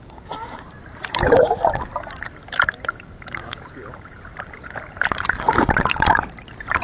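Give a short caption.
Muffled splashing and sloshing of river water against an action camera's waterproof housing as the camera is moved through the water and breaks the surface.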